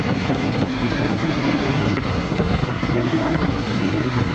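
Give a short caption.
Royal Enfield Himalayan single-cylinder motorcycle engine running steadily while being ridden, under a continuous rushing road and air noise.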